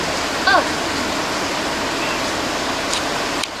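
Steady rushing of a river, with a short spoken "oh" about a second in and a sharp click near the end, after which the sound briefly drops away.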